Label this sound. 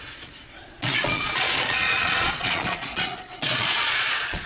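scrap metal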